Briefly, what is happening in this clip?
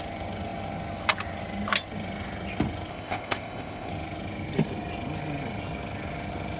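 Hand tools and metal parts clinking as ignition coils and their bolts are worked on in a car's engine bay.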